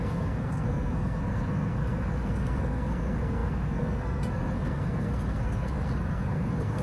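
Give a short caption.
Cabin noise inside an Airbus A319 airliner in descent: a steady rushing noise of airflow and engines, heaviest in the lows, with a faint steady hum on top.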